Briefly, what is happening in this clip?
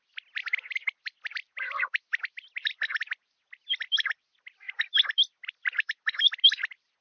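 Common quail calling.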